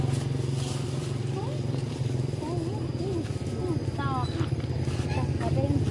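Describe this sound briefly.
A motor idling steadily, a constant low hum, with people talking quietly over it.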